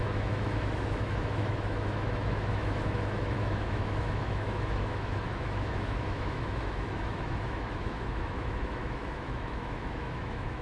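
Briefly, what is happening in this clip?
Car driving at road speed, heard from inside the cabin: a steady low engine and tyre rumble.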